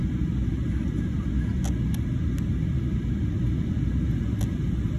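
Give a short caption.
Steady low rumble of jet airliner cabin noise, engines and airflow heard from a window seat as the plane descends, with a faint steady whine above it.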